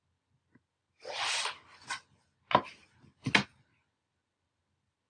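Paper rustling as a page of a spiral-bound chart pad is handled and turned: one longer rustle about a second in, then three short crisp crinkles.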